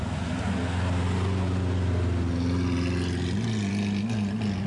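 Lamborghini Aventador's V12 running steadily as the car rolls past at low speed, then revved up and down several times about three and a half seconds in as it pulls away.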